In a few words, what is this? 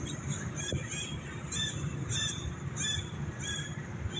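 animal calls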